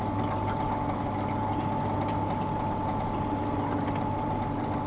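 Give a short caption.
Outboard motor running steadily at trolling speed.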